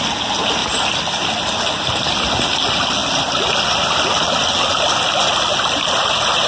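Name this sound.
creek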